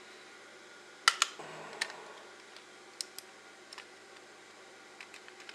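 Hard plastic clicks and knocks from the Logitech MX mouse's shell being handled and pressed together. Two loud sharp clicks come a little over a second in, followed by a brief scraping rustle, then scattered lighter clicks with a quick run of small ones near the end.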